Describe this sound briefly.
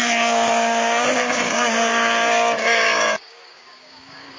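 Rally car engine held at high, steady revs as the car comes through.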